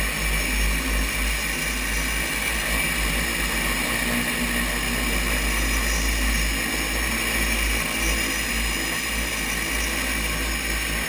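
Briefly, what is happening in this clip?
Seaplane's turboprop engines and propellers running steadily at taxi power as the floatplane moves across the water toward the dock, a steady high whine over a deep rumble.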